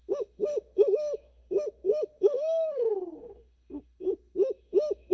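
A man imitating a barred owl's call with his voice. There are two series of quick hoots, and each ends in a long drawn-out hoot that slides down in pitch.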